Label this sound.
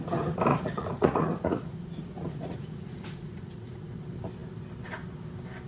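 chisel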